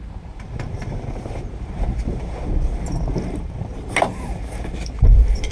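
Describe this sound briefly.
A bunch of keys jangling in a hand, with sharp clicks and a few knocks scattered through as cabin fittings are handled, over a steady low hum.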